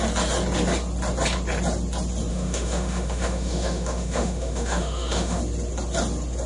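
A cat clawing at a wicker scratching post: a faint, irregular run of quick scratches.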